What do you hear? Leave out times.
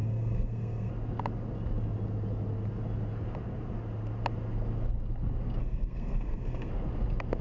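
Jeep Grand Cherokee WJ driving slowly over a rough, rocky off-road trail, heard from inside the cabin: a steady low engine drone that swells and eases at times, with frequent sharp knocks and rattles from the bumpy track.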